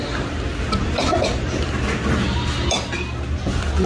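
A metal spoon clinking against a ceramic soup bowl: a quick cluster of knocks a little over a second in and a single knock near three seconds.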